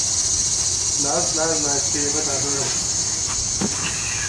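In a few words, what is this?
insects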